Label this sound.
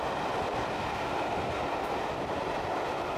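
steam locomotive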